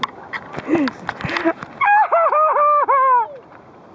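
High-pitched laughter: a quick run of about six short "ha" syllables at a steady pitch, starting about two seconds in and trailing off with a falling note. Scattered light clicks and knocks come before it.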